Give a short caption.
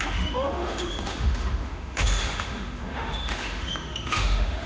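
Badminton play in a large sports hall: sharp, irregular racket strikes on the shuttlecock and players' footsteps on the wooden court floor, among people's voices.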